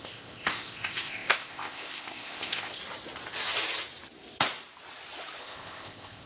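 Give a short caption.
Crackling and rustling of coconut palm fronds as a monkey twists coconuts loose high in the tree, with scattered sharp snaps.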